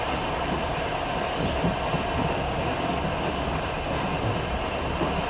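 Passenger train running at speed, heard from inside the carriage: a steady rumble of wheels on the rails with a few faint high ticks.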